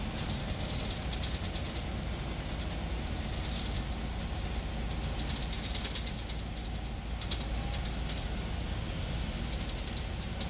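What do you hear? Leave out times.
Scania N94UB bus's nine-litre five-cylinder diesel heard from inside the saloon on the move, a steady low engine note with frequent light rattles.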